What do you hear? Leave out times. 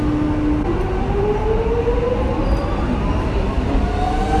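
Alstom X'trapolis 100 electric multiple unit starting up and accelerating.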